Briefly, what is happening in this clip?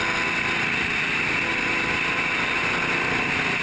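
Engines of a pack of sport motorcycles running at highway speed.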